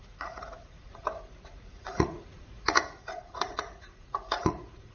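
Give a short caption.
Flap of a BMW E36 flap-type air flow meter being moved, giving irregular light clicks and knocks from the metal flap and its housing.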